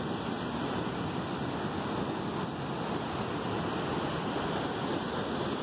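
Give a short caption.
Ocean surf breaking on and washing over the rocks of a stone breakwater: a steady rush of whitewater.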